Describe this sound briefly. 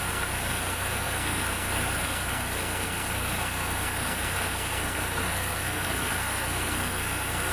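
Large sawmill band saw and its motor running steadily.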